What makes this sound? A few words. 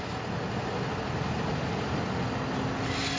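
truck engine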